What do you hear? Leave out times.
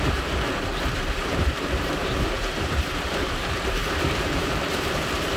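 Heavy rain falling on a car's roof and windscreen, heard from inside the cabin as a steady hiss.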